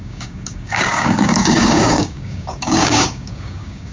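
Scissors slitting the packing tape on a cardboard box: a long rasping cut about a second in, then a shorter, sharper rip near the end.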